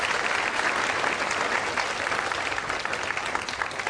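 Large concert audience applauding, the clapping slowly dying down.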